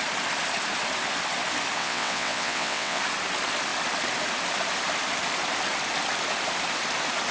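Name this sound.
waterfall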